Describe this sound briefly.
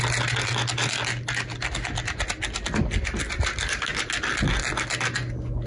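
Fast fingernail tapping and scratching on small handheld objects: a green can.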